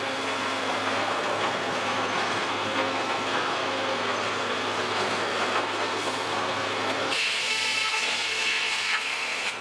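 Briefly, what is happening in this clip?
Circle saws of an overhead sawmill cutting logs with heavy, continuous mill noise.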